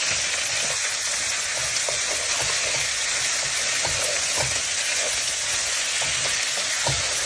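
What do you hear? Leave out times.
Chopped spring onions sizzling in hot sesame oil in a non-stick pan, stirred with a wooden spatula that scrapes and knocks against the pan now and then, while they soften.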